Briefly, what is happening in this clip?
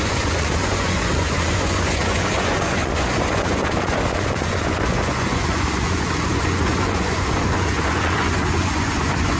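Bajaj Pulsar 220's single-cylinder engine running steadily at highway cruising speed, mixed with a steady rush of wind on the microphone.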